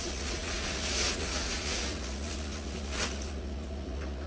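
Plastic cover bag rustling as it is pulled down off a 3D printer, with brief louder swells about a second in and again past three seconds.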